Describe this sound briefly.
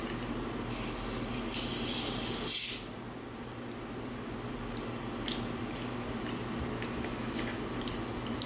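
Plastic drink bottle of pineapple coconut flavoured water being twisted open.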